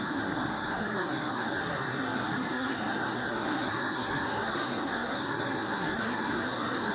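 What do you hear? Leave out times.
An excavator's diesel engine runs steadily and evenly, with no sudden changes.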